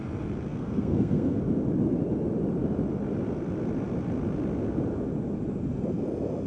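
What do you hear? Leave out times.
GY6 four-stroke scooter engine in a Honda Ruckus pulling under way, mixed with wind rushing over the microphone.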